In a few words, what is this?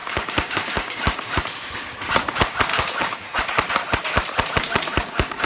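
airsoft gun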